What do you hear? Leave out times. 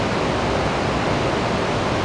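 A steady, even hiss of room noise with no other sound.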